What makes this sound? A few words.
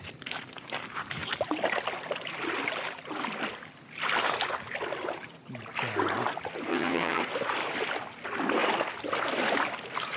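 water splashing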